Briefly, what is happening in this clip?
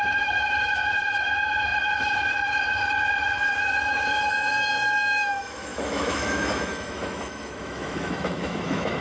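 A steady, evenly pulsing ding, typical of a level-crossing warning bell, sounds as a DE10 diesel locomotive approaches.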